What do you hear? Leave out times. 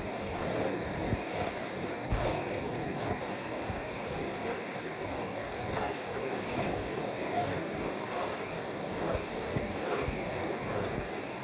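Fast mountain stream rushing steadily over rocks.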